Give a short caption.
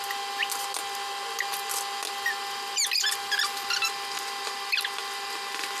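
Eggs cracked against a glass mixing bowl and dropped into the flour and cocoa, as a string of sharp clicks and taps.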